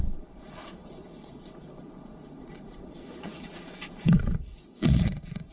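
A dull thump a moment in, then two hard knocks less than a second apart near the end: the butt of a wooden axe handle struck down onto a frozen spruce log.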